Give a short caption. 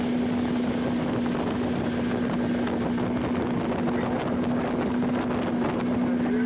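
Motorboat engine running at a steady cruising speed, a constant loud hum, with water rushing past the hull and wind on the microphone.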